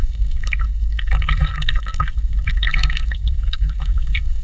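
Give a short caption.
Running water pouring and splashing over a steady low rumble.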